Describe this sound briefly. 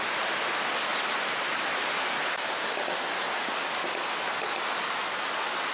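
Steady rush of water with no pitch or rhythm to it.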